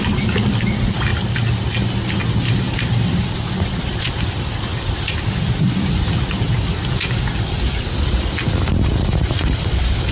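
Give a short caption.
Two-piece wooden topwater lure walked back and forth on the water surface.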